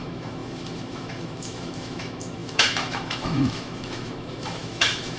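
Small metallic clicks and clinks of hand tools working the screws that hold the shield over the Tecumseh engine's carburetor, with two louder sharp clacks about two and a half and four and a half seconds in.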